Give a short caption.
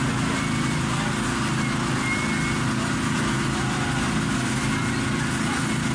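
A small engine running steadily with an even, unbroken hum.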